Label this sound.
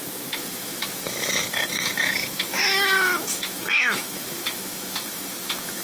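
cat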